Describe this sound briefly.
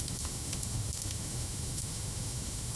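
Wood fire burning in a fireplace: a steady low rumble with frequent sharp crackles and spitting pops at irregular intervals.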